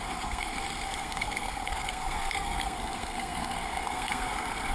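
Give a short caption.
Bicycle tyres rolling steadily over a crushed-gravel trail, with wind on the action camera's microphone. Small clicks run through it.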